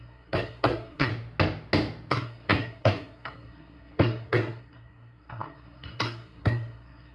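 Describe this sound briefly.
Garlic being pounded with a pestle in a cooking pot.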